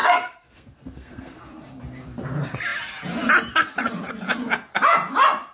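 Small dog yipping and barking in short high calls: two at the start, then a quick run of them in the second half.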